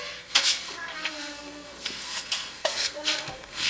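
Dishes and utensils being handled: a series of sharp clinks and scrapes, the loudest about half a second in and just before the end.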